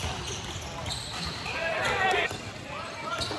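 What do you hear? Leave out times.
Live court sound of youth basketball games in large gyms: a basketball bouncing on the floor amid indistinct voices of players and spectators.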